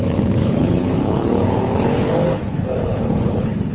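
Several motorcycle engines running, with one revving up twice in a rising pitch: the first rev climbs for about a second and a half and drops off suddenly, the second follows straight after.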